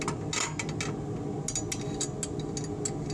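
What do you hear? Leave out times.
Triple beam balance riders clicking as they are slid along the notched beams.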